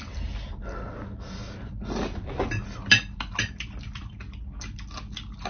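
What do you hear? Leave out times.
Eating at a table: a fork clinking and scraping against ceramic plates, with chewing.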